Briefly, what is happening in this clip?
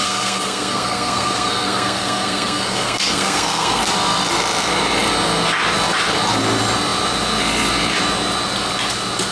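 Steady hum of running laboratory equipment, with scattered clicks and knocks of plastic tubes and lab ware being handled.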